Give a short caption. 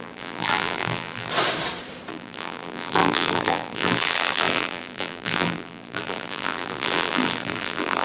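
Large clear plastic bag crinkling and rustling in irregular bursts as it is pulled off and bunched up, with cardboard and foam packing pieces handled and lifted out later on.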